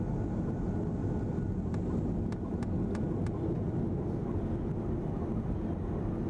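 Cabin noise of an Airbus A330 on its landing rollout: a loud, steady rumble of the engines and the wheels running on the runway. A few light clicks come in the middle.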